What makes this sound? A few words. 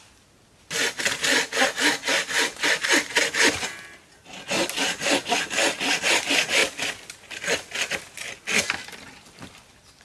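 wood sawing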